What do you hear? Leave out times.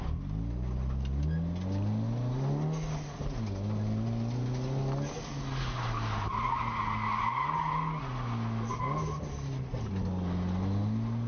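Nissan S13's turbocharged CA18DET four-cylinder engine revving up and down over and over under throttle, heard from inside the cabin, with the tyres squealing several times as the car drifts.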